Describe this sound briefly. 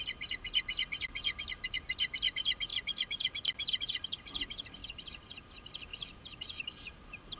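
Osprey calling in alarm at an intruding osprey on the nest.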